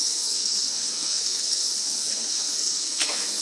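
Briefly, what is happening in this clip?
A steady, high insect chorus of chirping that never lets up, with scattered splashes and drips as a rake is lifted out of and pushed back through algae-choked water.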